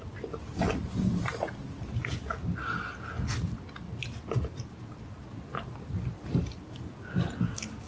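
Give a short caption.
Close-miked eating sounds: wet chewing of a soft red bean bun with small clicks.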